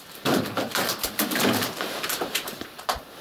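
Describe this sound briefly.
Footsteps on gritty concrete stairs: an irregular run of steps and scrapes.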